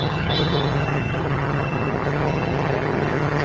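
A motor vehicle engine running steadily, a low hum with a noisy rumble, cutting off suddenly just before the end.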